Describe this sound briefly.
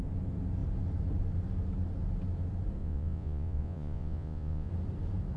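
Car driving downhill, heard from inside the cabin: a steady low rumble of engine and tyre noise.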